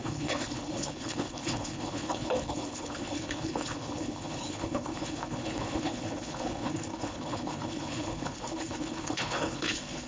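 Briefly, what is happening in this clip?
Ground meat and onions sizzling quietly in a frying pan as a wooden spoon stirs them, with occasional sharp knocks and scrapes of the spoon against the pan.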